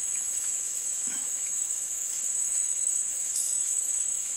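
A steady, high-pitched insect chorus: a continuous shrill held at one pitch without a break.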